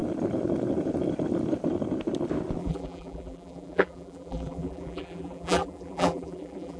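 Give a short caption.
Coffee pot boiling over a campfire.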